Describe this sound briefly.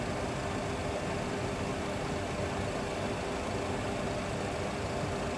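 Steady cockpit engine and airflow noise from a Boeing 737 full flight simulator on final approach, an even rush with a faint constant hum and no change in level.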